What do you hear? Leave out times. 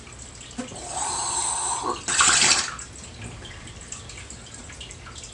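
Breath blown through a straw into a blob of water slime to inflate a bubble.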